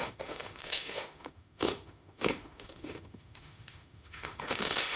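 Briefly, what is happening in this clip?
Thick pink slime squeezed and kneaded by hand, giving irregular bursts of squishing with short sharp pops.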